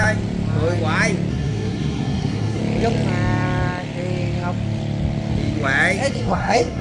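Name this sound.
motorcycle engine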